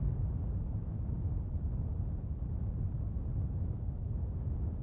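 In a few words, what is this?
rumble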